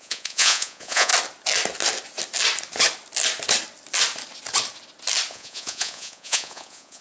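Leatherman Raptor rescue shears cutting through a thick foam rubber mat, a short snip with each closing stroke, about two strokes a second.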